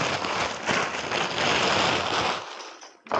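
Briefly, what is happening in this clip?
Clear plastic packaging bag crinkling and rustling as plastic chopper blade inserts are taken out of it.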